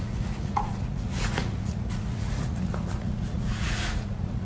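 Nylon drawstring lens pouch being handled as a lens is slipped into it and the pouch is cinched shut: faint fabric rustling with a few soft taps, and a longer swish near the end.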